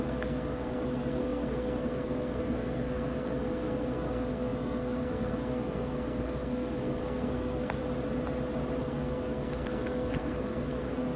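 Steady machine hum with a constant low tone, like an appliance or fan running close by, with a few faint light clicks.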